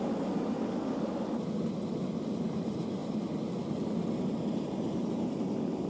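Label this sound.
combine harvester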